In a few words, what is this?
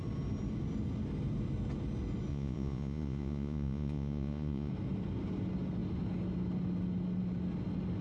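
jet engine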